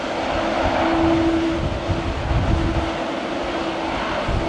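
Jet engines of a Boeing 787 running at taxi power on a wet taxiway: a steady hiss with a steady hum that comes and goes.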